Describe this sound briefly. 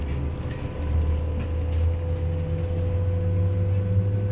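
Trolleybus heard from inside the passenger cabin: a steady low hum and rumble with a faint electric whine that slowly rises and falls in pitch.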